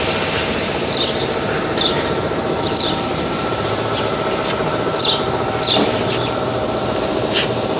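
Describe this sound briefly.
Town ambience: a steady hum of distant traffic and engines.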